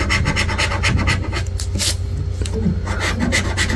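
Scratchcard coating being scratched off in quick, repeated short strokes, several a second, to reveal the symbols underneath.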